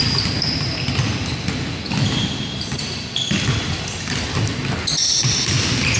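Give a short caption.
Pickup basketball on a hardwood court: sneakers squeaking in many short high chirps, over the thuds of the ball bouncing and players' footfalls.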